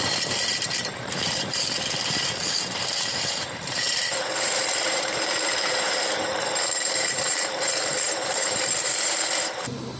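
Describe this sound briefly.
Hand turning chisel cutting a spinning burl-wood and epoxy blank on a wood lathe, a harsh, uneven scraping that rises and falls as the tool is worked along the blank.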